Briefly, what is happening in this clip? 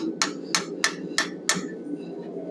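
Hammer striking a hand-held 1/8-inch fuller set on hot steel, shaping the ears of a forged bison head.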